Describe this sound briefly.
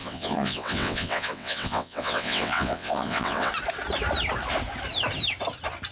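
A flock of chickens and chicks clucking and peeping as they are fed.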